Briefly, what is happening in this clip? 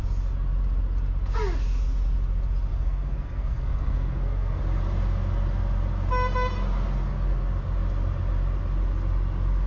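Semi-truck diesel engine running steadily, heard from inside the cab as the truck creeps around the yard.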